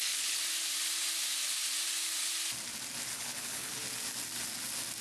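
Seasoned chicken breast cubes sizzling in a hot non-stick frying pan. About two and a half seconds in, the sound changes to another pan frying sliced zucchini and cherry tomatoes, with a rougher, fuller sizzle.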